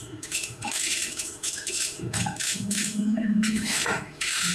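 Metal kitchen tongs clicking and scraping against aluminium foil in a baking tray as pork ribs are turned over: a quick, irregular string of clicks and foil crinkles.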